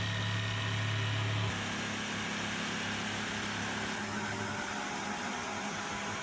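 A power tool's electric motor running steadily with a constant hum, its tone shifting slightly about one and a half seconds in and again about four seconds in.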